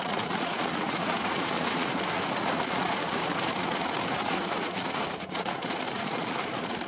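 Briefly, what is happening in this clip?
Benelli TRK 702 X parallel-twin motorcycle riding at a steady cruising speed: the engine runs under a steady rush of wind noise on the onboard microphone, with no revving or gear changes standing out.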